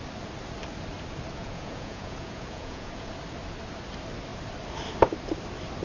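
Wooden burr puzzle pieces clicking and knocking together as they are handled, a few light clicks with the sharpest about five seconds in, over a steady hiss.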